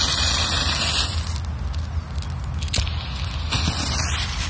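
Lit fuse of a Kometa 'Osa' firecracker burning with a hiss, strongest for the first second or so and flaring again briefly near the end, with one sharp click about three seconds in.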